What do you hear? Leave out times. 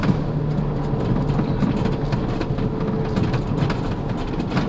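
Motorhome driving slowly on a concrete road, heard from inside the cab: a steady low engine hum under tyre noise, with small rattles and knocks.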